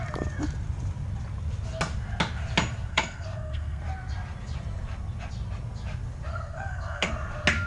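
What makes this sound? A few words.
rooster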